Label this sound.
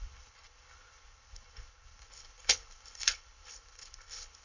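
object handling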